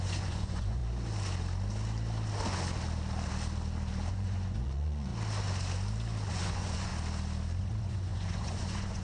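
A 4x4's engine running at low speed, its pitch rising and falling every second or two with the throttle, as it drives up a shallow rocky creek. Water splashes around the tyres and wind rushes over the microphone.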